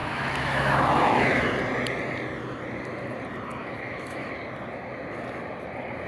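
A vehicle passing close by on the road, its tyre and engine noise swelling to a peak about one and a half seconds in and dropping in pitch as it goes away, then fading into a steady wash of distant traffic.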